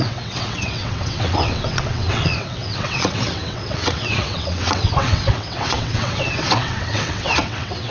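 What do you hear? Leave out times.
Kitchen knife slicing eggplant on a wooden chopping board, scattered sharp taps of the blade on the wood.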